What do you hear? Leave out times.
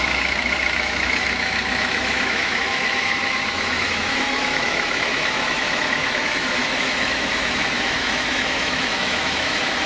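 Band sawmill driven by an inline diesel engine, running steadily with a dense mechanical drone while a log is fed through the blade.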